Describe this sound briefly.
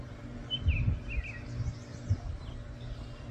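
Birds chirping in short, scattered calls, with a low rumble of wind gusting on the microphone.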